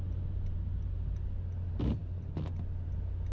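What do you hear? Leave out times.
Honda Fit driving on the road: a steady low drone of engine and road noise.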